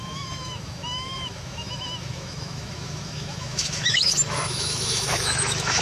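Infant long-tailed macaque giving two or three short arched coo calls, then from about three and a half seconds in shrill, very high-pitched screams as its mother runs off: a distress call at being left behind.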